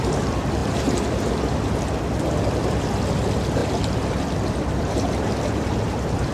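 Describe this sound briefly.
Steady rushing and splashing of a container ship's bow wave breaking along the hull, with an occasional short knock.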